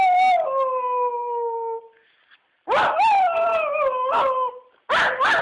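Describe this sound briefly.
Dog howling: one long howl that slides down in pitch.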